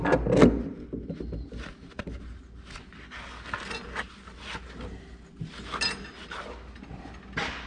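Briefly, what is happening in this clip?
Steering gear on an Oliver 1650 tractor being worked by hand into its power steering box housing, meshing with the rack.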